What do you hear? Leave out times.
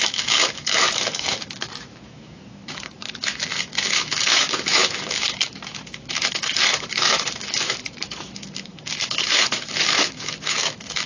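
Trading card pack wrappers being torn open and crumpled: an irregular run of crinkling and tearing.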